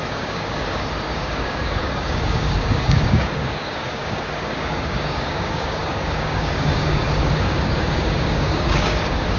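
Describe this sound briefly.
Steady rumble of city traffic, with a few brief louder swells.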